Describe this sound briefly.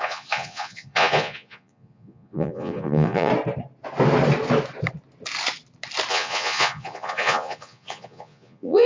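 Packaging of a hockey card box and pack being torn open and handled by hand.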